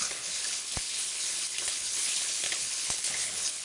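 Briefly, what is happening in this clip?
Pork pieces sizzling in hot oil in a wok on high heat, stirred and turned with a spatula that knocks against the pan now and then.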